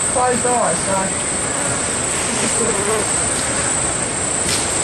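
Steady, high-pitched insect chorus, with a brief faint voice about half a second in.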